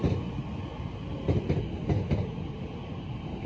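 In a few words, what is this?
train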